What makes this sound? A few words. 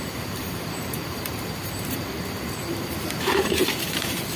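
screwdriver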